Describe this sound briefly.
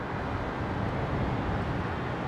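Airbus A321 airliner's jet engines on landing, a steady rush mixed with deep rumble.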